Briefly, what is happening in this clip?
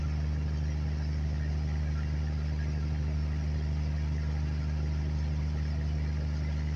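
Cummins diesel generator engine running steadily, its turbocharger and exhaust glowing red hot.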